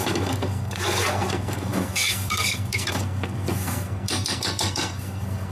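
Chicken curry being stirred in a large metal pot, the utensil scraping against the pot, over a steady low hum. There is one loud scrape about halfway through and a quick run of scrapes near the end.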